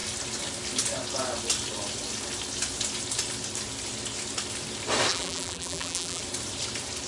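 Chopped bacon sizzling in a large frying pan: a steady high hiss with frequent small pops of spitting fat, and a short louder rasp about five seconds in.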